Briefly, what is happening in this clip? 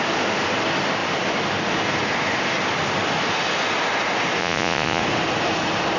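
Airliner jet engines running on the ground: first a Boeing 737-800's CFM56 turbofans at low power, a steady hiss with a held whine.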